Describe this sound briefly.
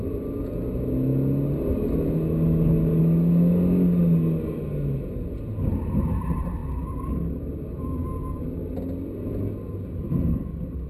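Renault Twingo Gordini slalom car heard from inside the cabin, its engine revving up and falling back again and again through the gears, with tyres squealing briefly several times in the turns.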